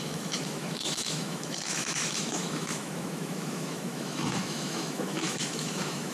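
Biting and chewing through the crispy shell of a deep-fried blue crab: several short, crackly crunches spaced irregularly about a second apart.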